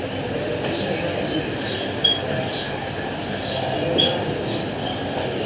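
Marker pen writing on a whiteboard: faint scratchy strokes with a few short, high squeaks, about three standing out, over low room hiss.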